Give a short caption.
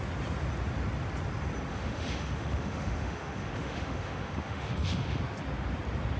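Urban park ambience: a steady low rumble of road traffic.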